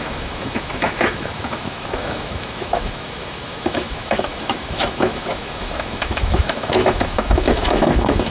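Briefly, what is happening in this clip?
Plastic side panel of a van's swivel-seat base being handled and fitted onto the seat base: a string of irregular plastic clicks and knocks.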